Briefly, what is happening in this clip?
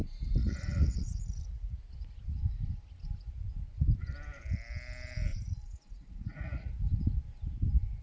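Sheep in a grazing flock bleating several times, single calls spaced out over a low rumble, with short high-pitched chirps in between.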